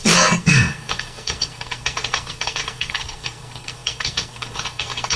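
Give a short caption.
Typing on a computer keyboard: a run of quick keystrokes.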